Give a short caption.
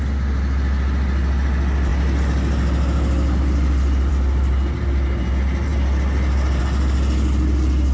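Two KiwiRail DL-class diesel-electric locomotives hauling a container freight train close by: a deep, steady engine drone with the rumble of the rolling wagons.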